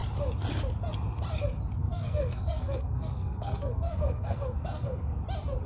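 A distant animal calling over and over, a string of short chirp-like notes about three to four a second, over a low steady background hum, with a few faint ticks of handling.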